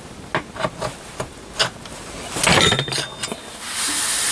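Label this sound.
fire piston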